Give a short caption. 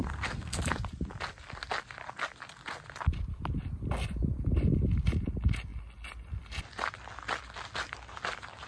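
Footsteps of someone walking along a path, a run of irregular soft crunching steps.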